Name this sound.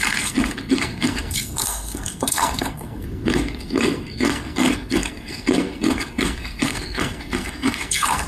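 ice chewing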